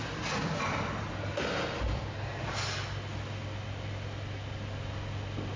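A metal loaf tin is taken off the oven shelf and set down on the cooker hob with a few clanks, and the oven door is shut with a low thump a little over one and a half seconds in. A steady low hum follows.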